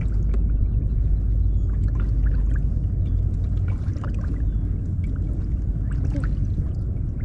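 Choppy river water lapping and splashing against the side of a small boat, with wind rumbling on the microphone.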